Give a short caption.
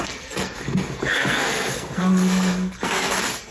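Plastic packaging crinkling and rustling in irregular bursts as a bag is pulled out of a cardboard box.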